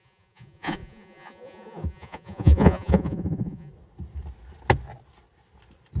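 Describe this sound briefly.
Handling noises inside a parked car with the engine off: scattered clicks and knocks with rustling between them.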